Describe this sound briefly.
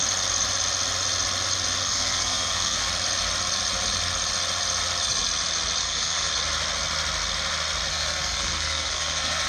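Zetor tractor's six-cylinder turbo diesel engine running under way, heard from the bonnet.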